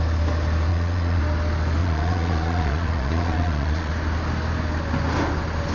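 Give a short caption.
Forklift engine running and revving as it loads lumber onto a flatbed trailer.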